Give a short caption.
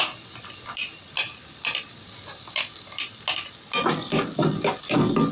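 Chopped onion sizzling as it drops into hot oil in a pan, with a wooden spatula tapping and scraping the onion off a plate into the pan.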